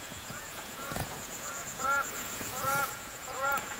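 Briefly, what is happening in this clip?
Large birds calling in flight with faint, goose-like honks.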